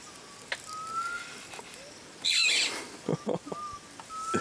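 Spotted hyena cub snuffling right at the camera, then two sharp knocks as it bumps the camera with its nose. A thin whistled call that rises slightly sounds twice, about a second in and near the end.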